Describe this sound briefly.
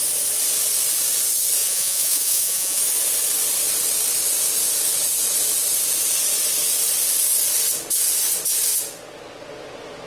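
Gravity-feed automotive spray gun hissing as it lays base coat.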